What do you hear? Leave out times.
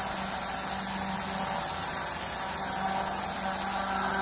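A 10 GPM, 3,500 PSI cold-water pressure washer running steadily, its high-pressure spray hissing against concrete.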